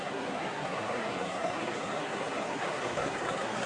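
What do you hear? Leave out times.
Rushing water of a waterfall.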